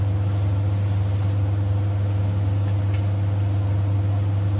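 A steady low hum, with a few faint rustles and clicks.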